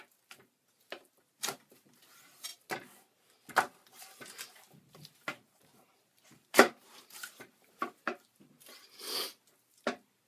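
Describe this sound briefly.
Large knife cutting up a whole raw chicken on a wooden butcher block: irregular sharp knocks as the blade chops through joints and bone and strikes the board.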